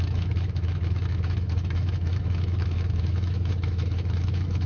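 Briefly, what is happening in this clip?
Inboard-powered bowrider's engine idling at the dock, a steady low-pitched drone that does not change.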